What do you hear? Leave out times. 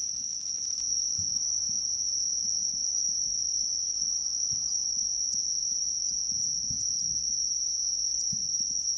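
Night insects singing in one steady, unbroken high-pitched chorus. Faint low thuds come now and then.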